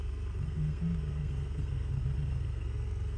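A vehicle engine idling steadily with a low drone.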